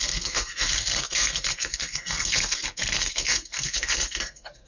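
Aluminium foil crinkling and rustling under a pizza as hands tear the pizza apart, an irregular run of crackles with a brief pause about four and a half seconds in.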